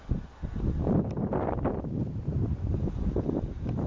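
Gusty Santa Ana wind buffeting the microphone: an uneven low rumble that rises about half a second in and keeps swelling and dipping.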